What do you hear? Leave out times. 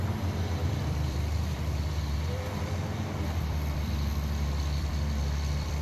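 Caterpillar 320L hydraulic excavator digging dirt: its diesel engine runs steadily under load.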